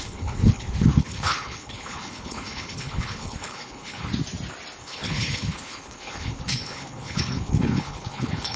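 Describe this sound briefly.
Rustling and knocking of a handheld camera rubbing against a cotton shirt while being carried, with irregular low thumps of footsteps.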